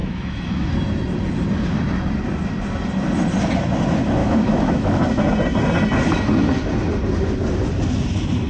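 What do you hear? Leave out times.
Freight train cars rolling past at close range: a steady rumble and clatter of steel wheels on the rails.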